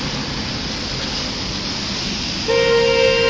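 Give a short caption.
Steady noise of road traffic passing.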